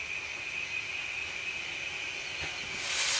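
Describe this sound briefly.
Two steam locomotives double-heading a passenger train, LMS Ivatt Class 4MT 43106 and BR Standard Class 2MT 78018, drawing slowly closer round a curve.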